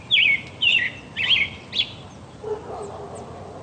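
American robin singing: four short whistled notes, about half a second apart, in the first two seconds, then quiet.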